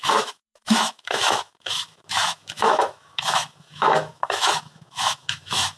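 A hand squeezing and rubbing a coarse, dry mix of ground pearl millet flour, peanuts and jaggery with a little ghee in a plastic bowl: a gritty scrunch about twice a second.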